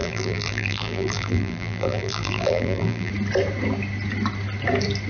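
A utensil stirring hot milk in a granite-coated non-stick saucepan as a starch mixture is slowly poured in: faint, irregular clicks and taps against the pot with light liquid drips and splashes, over a low steady hum.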